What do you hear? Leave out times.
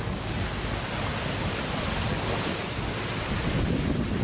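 Small waves breaking and washing up a pebbly beach, swelling and easing, with wind buffeting the microphone.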